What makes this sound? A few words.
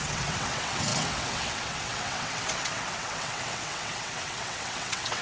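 car engine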